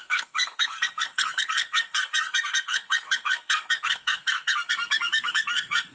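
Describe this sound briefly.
A pair of white-tailed eagles calling loudly on the nest while on alert.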